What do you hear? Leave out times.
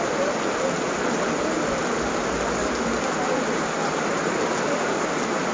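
Heavy rain falling steadily, a dense, even hiss of drops with no let-up.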